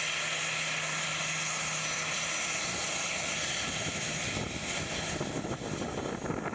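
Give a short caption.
An Airbus A320's jet engines at takeoff power during its takeoff roll: a loud, steady roar with a high whine.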